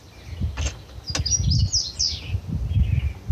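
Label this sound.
bird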